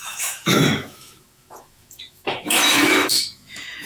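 A man coughing and clearing his throat: a short sharp burst about a second in, then a longer, rougher one a couple of seconds later.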